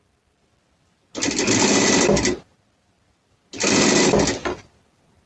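Industrial straight-stitch sewing machine running in two short stitching bursts of about a second each, starting and stopping abruptly, as it sews short seams through layered fabric.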